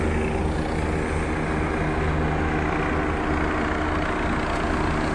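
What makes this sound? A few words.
bicycle peloton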